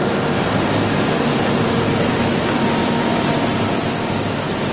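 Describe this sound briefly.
A Stemas single-sided edge sanding line running, with its sanding heads and dust extraction making a steady, loud hiss. Faint tones come and go over the hiss.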